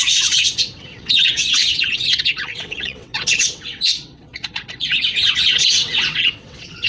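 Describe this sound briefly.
Budgerigars chattering and warbling in fast, dense runs of high chirps, broken by brief pauses.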